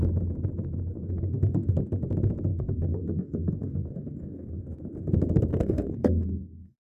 Thunder Drum
This is tupperware (beliebecuyy with an Oem stretchy rubber top cover that seals them water/air tight, So I enjoyed the tone & recorded this. Hope Everyone diggs it!
attack, Drums, tribalDrums, War, WarDrum